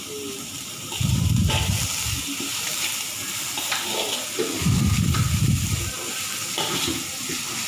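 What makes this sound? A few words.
stir-frying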